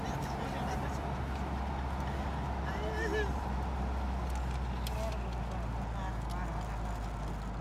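Steady low drone of a car's engine and tyres on the road, heard from inside the moving car's cabin, with brief voices around the middle.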